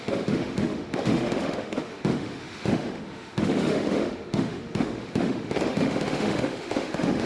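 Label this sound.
fireworks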